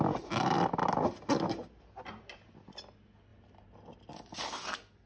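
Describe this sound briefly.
Close-up handling of slime and rubber balloons.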